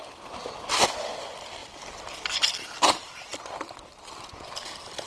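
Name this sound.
leaves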